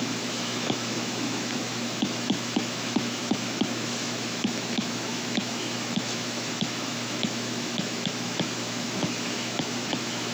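Light, irregular clicks of a stylus tip tapping a tablet screen during handwriting, a few a second, over faint room hiss.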